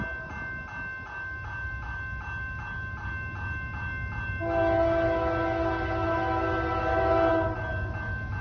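A railroad crossing bell rings about twice a second while the approaching CN freight's locomotive air horn sounds: the tail of one blast ends at the start, then a long blast of about three seconds follows from about five seconds in. A steady low rumble of the oncoming train runs underneath.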